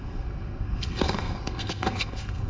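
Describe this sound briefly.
A tennis rally.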